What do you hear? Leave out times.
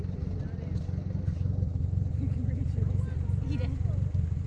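Steady low rumble of a tractor pulling a hay-ride wagon.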